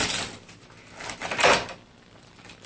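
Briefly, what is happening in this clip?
Handling noise from unpacking a folding e-bike: plastic wrapping rustling and the bike's parts knocking and clicking.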